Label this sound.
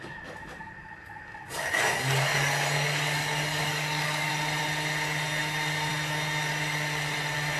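food processor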